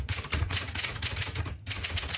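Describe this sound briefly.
Rapid manual typing on a 1958 Adler Special typewriter: fast runs of sharp key strikes broken by a few short pauses.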